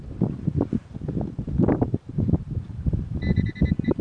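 Wind buffeting a camcorder microphone, with irregular thumps and rumbles of handling as the camera is swung around. Near the end a rapid run of short, high-pitched chirps starts up.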